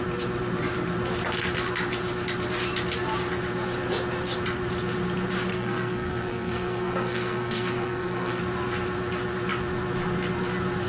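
Steady hum of a wall-mounted electric fan, with scattered small clicks and taps of people eating with their hands from a bowl and plates.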